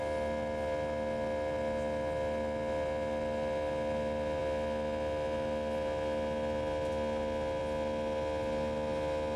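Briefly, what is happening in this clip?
An Airbus A320's IAE V2500 turbofan engines heard from inside the cabin over the wing, running steadily in the climb: a loud, even whine of several held tones over a low rumble.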